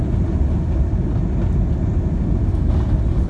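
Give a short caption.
Cabin noise of an Airbus A330-300 rolling on the ground: a steady low rumble of engines and wheels that eases slightly over time.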